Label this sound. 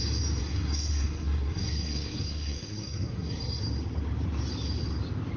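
passenger train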